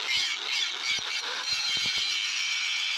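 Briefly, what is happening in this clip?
Electric angle grinder's disc grinding the edge bevel of a forged steel billhook blade: a steady high whine.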